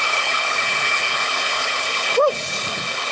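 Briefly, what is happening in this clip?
Powered air blower running steadily through a long tube, a loud rush of air with a steady whine, blowing across the top of a toilet-paper roll so the paper is drawn up into the stream and flies off.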